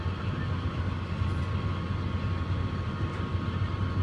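Model freight train's covered hopper cars rolling steadily over a model girder bridge: an even low rumble of wheels on track with a thin steady whine above it.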